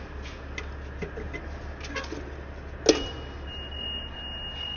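A switch clicks about three seconds in, and the M1070 HET's warning buzzer comes on as one steady high beep: the low-air-pressure warning that sounds when the electrical power is switched on with no air in the brake system.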